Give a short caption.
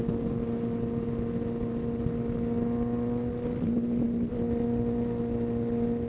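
Suzuki Bandit's inline-four engine pulling steadily at highway speed, with wind rush, and a few brief dips in pitch.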